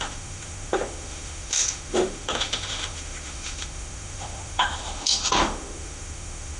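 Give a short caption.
Scattered light clicks and clinks of small metal parts from a bicycle engine kit and an oil bottle being handled and set down on a wooden table.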